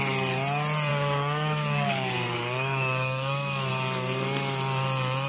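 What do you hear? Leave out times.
Stihl FS 235 brush cutter's two-stroke engine running at high revs while its trimmer head cuts tall grass.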